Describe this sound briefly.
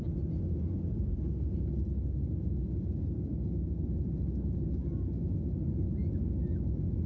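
Steady low rumble of jet airliner cabin noise, from the engines and airflow, heard from a seat inside the cabin.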